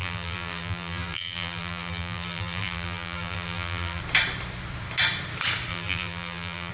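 Hand caulking gun clicking as its trigger is squeezed to push out a bead of sealant: five sharp clicks spaced irregularly, the loudest about one and a half seconds in and about five and a half seconds in.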